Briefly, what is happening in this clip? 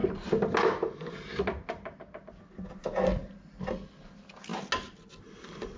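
Scattered clicks, knocks and scraping of tools and metal gearbox parts being handled during repair work on a Yağmur Yet 510 motor cart's gearbox.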